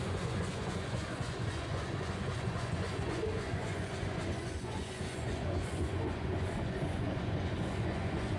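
Loaded coal cars of a BNSF unit freight train rolling past close by: the steel wheels run steadily and loudly on the rails, with no break in the sound.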